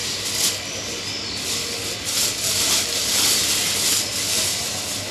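Plastic bags rustling and crinkling in irregular bursts as they are handled.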